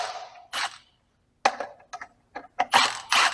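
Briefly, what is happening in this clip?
Cordless impact driver hammering in a string of short bursts, backing off the bolts of a spring-loaded tractor clutch pressure plate on its flywheel.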